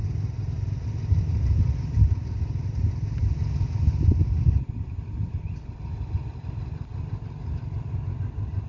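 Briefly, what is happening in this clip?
Alstom diesel-electric locomotive running light and approaching slowly.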